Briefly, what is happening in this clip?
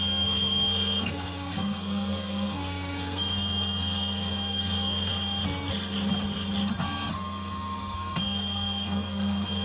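Small desktop CNC router milling the copper around a circuit board's traces with a conical engraving bit.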